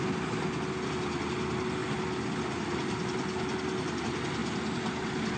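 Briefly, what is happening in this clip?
Tractor running steadily under load while it pulls and drives a Massey Ferguson 185 large square baler through straw, with a steady hum from the machinery throughout.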